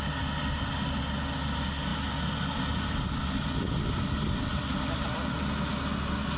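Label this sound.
combine harvester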